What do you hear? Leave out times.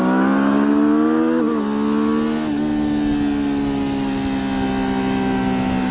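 Triumph Daytona 675's three-cylinder engine heard from onboard at racing speed, over wind rush.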